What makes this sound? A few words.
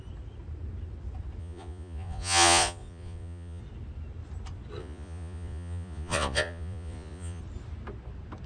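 power tool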